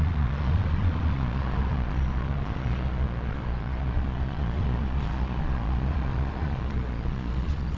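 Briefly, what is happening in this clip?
City street traffic: motor vehicles running past with a steady low rumble.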